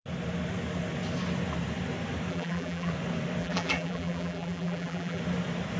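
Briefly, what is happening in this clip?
Metal spatula scraping and clinking against a metal pan now and then as stir-fried noodles are tossed.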